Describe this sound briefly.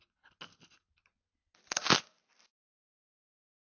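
Twigs and branches crackling, snapping and scraping in a scatter of small irregular clicks as someone pushes through dense brush.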